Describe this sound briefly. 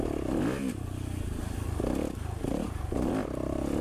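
Yamaha YZ250FX dirt bike's four-stroke single-cylinder engine running under load, revs rising and falling with the throttle, with frequent knocks and rattles from the bike bouncing over the bumpy, whooped-out trail.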